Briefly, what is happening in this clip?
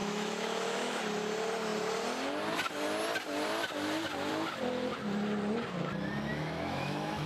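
A car engine revs up.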